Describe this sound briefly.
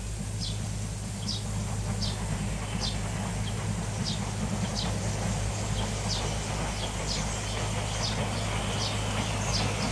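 Steam train approaching, a low rumble that grows steadily louder.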